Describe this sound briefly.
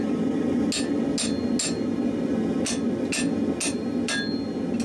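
Hand hammer striking hot steel held in tongs on an anvil, in quick bursts of blows with short pauses between, each strike ringing off the anvil, over a steady low rushing noise.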